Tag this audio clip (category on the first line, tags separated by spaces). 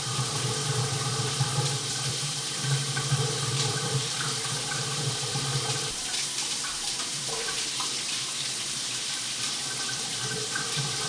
Sound effects > Objects / House appliances
turn-on turn-off drop drops Phone-recording big rain drip drips run shower